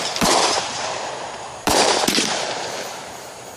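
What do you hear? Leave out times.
Fireworks going off.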